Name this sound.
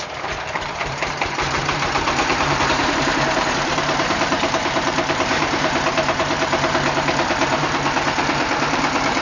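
diesel engine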